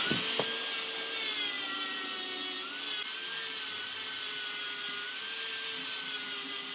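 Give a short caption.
Angle grinder with an abrasive disc grinding the steel hammer head, throwing sparks.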